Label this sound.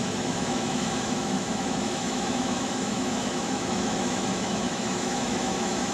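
aircraft pushback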